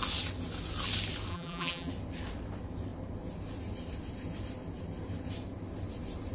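Dry crackling and crunching of crispy roasted seaweed sheets, several crisp bursts in the first two seconds and fainter after, over a steady low hum.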